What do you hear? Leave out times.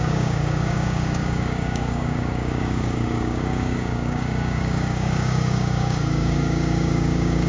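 Briggs & Stratton 13.5 horsepower engine of a 1-ton mini excavator running steadily while it digs, with small shifts in its note as the boom and bucket work.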